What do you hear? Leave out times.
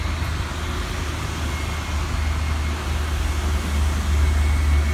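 Road traffic.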